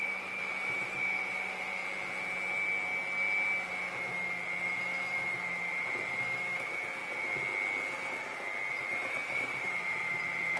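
Electric hand mixer running steadily with a high whine as its beaters work flour into cake batter; it is switched off near the end and winds down.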